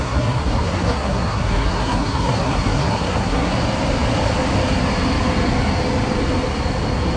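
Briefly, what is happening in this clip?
Steady rumble of a Caledonian Sleeper carriage heard from inside its corridor.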